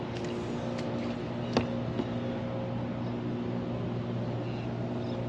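A boat motor running steadily with a low, even hum, and a single sharp knock about one and a half seconds in.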